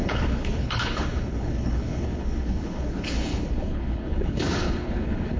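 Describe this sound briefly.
Retro ramen vending machine working through its cooking cycle: a steady low hum with scattered mechanical clicks and knocks.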